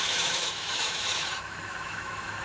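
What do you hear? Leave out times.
Wooden blank spinning on a lathe while a hand-held turning tool cuts into it: a rasping scrape of steel on wood that swells and eases as the tool is pressed in and backed off, over a faint steady hum from the lathe.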